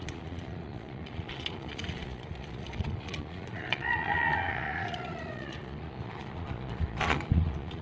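A rooster crows once near the middle, one call of about a second and a half that falls in pitch. Under it, scattered crunching clicks and rustle from hands crumbling granulated charcoal in a bowl.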